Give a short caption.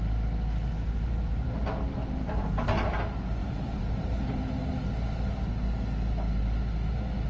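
Volvo EC210DL crawler excavator's diesel engine running under hydraulic load as the machine swings and works its boom and bucket.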